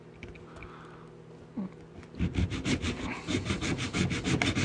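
Small hand saw cutting through the plastic case of an AC-DC power adapter: after a quiet start, quick rasping back-and-forth strokes begin about two seconds in, several strokes a second.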